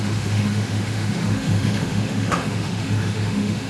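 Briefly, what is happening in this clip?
Bath tap running, water pouring steadily into a filling bathtub.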